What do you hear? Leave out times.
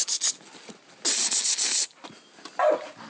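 A dog panting hard in quick breaths.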